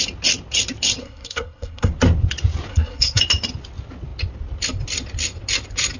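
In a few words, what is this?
ratchet wrench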